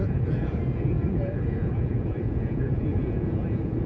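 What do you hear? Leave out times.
Steady road and tyre noise with engine hum inside a moving car's cabin.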